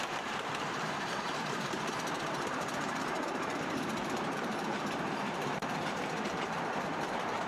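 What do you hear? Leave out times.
Steady running noise of a small steam-hauled park train rolling along its track, heard from an open passenger car.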